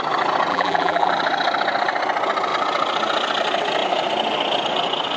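Diesel engine running sound from a sound-fitted model diesel locomotive as it moves along the layout, a steady rumble with a fast fine flutter.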